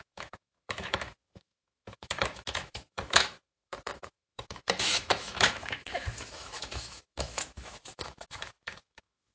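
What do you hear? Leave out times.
Paper trimmer cutting card tags: irregular clicks, taps and short scraping strokes as the blade slides and the card is handled.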